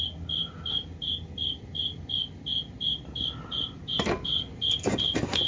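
A cricket chirping steadily, short high chirps at about three a second. A few brief knocks come about two-thirds of the way through.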